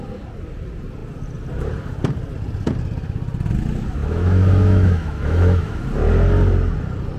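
A motor vehicle engine close by, swelling and easing three times as the throttle opens and closes, over a steady low street rumble. Two sharp clicks come a little before the engine swells.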